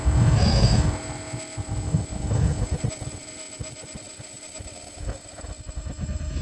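ER2M electric multiple unit slowing into the platform: a loud, steady, high-pitched squeal from the train over the low rumble of its wheels. Both stop suddenly near the end as the train comes to a halt.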